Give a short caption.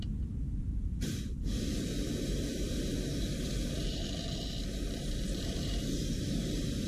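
Air-fed paint spray gun system running with a steady low rumble.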